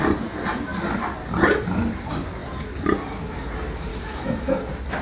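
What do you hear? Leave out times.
A pen of domestic pigs calling: many short, overlapping calls throughout.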